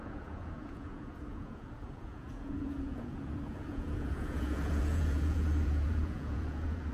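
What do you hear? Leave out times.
City street traffic: a steady wash of passing vehicles.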